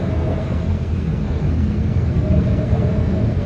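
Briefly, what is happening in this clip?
Southern Class 377 Electrostar electric multiple unit passing directly beneath.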